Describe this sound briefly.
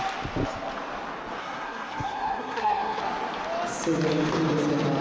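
Ice hockey rink sound: sticks and puck give scattered clicks and skates scrape.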